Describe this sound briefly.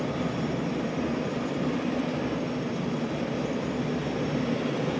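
School drum and bugle corps playing, with marching drums and mallet glockenspiels, steady and loud throughout.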